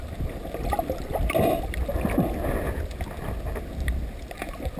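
Underwater sound picked up by a camera held just below the surface: a steady low rumble of moving water, with two brief louder sounds, about one and a half and two and a half seconds in, the second a short pop that falls in pitch.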